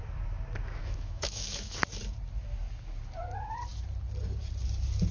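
Rustling in nest-box straw with a couple of sharp clicks, then one short rising call from a laying hen about halfway through, over a low rumble.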